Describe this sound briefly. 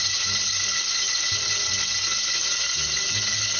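Steady hiss from a gas stove burner under an aluminium wok with a little oil heating in it, with an irregular low rattle underneath.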